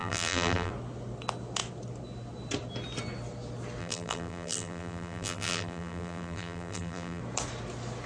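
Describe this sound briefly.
Plastic Lego bricks clicking and rattling as they are handled and pressed together.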